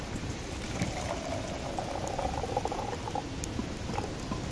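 Water poured in a stream from a camping pot into a small metal Syrian coffee pot, splashing and filling it, with the pour strongest from about a second in until past halfway. Faint crackle of the campfire underneath.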